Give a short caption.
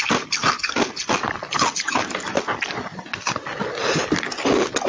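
A frozen block of green-coloured ice being bitten and chewed: a dense, irregular run of sharp crunches and crackles.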